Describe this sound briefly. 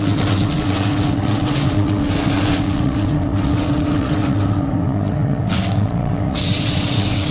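Gravity-feed spray gun spraying a thin coat of primer.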